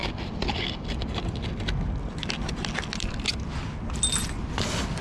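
Hands rummaging at a fabric tackle bag: scattered light clicks, taps and rustles as small tackle and plastic containers are handled, with a short high squeak about three and a half seconds in.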